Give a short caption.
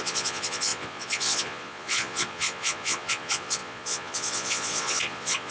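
Fingertips rubbing weathering colour into the painted plastic skin of a scale model aircraft wing. Faint and scratchy.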